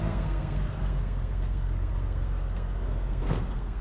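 Heavy diesel truck engine idling with a steady low hum, and a single sharp knock about three and a half seconds in.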